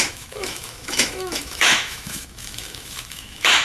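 Two sharp smacks, the first almost two seconds in and the second near the end, with faint voices in between.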